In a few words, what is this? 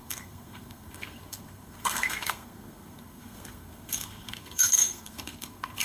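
plastic toys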